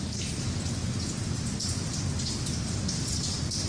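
Underground subway station background noise: a steady low rumble with scattered brief hissing sounds.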